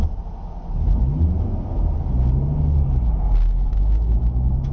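Car engine and road rumble heard from inside the cabin. The engine note rises as the car pulls away, about a second in, then settles into a steady low drone while driving.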